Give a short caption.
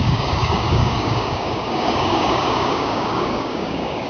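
Harbour waves washing below a railing.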